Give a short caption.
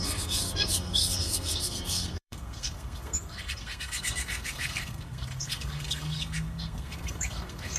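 Small aviary finches chirping: scattered short, high calls and quick trills, with the flutter of wings now and then.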